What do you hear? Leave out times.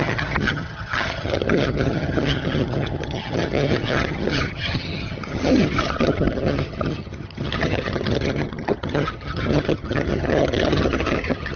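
Close handling noise: irregular scrapes, clicks and rustles of an angler rummaging through gear.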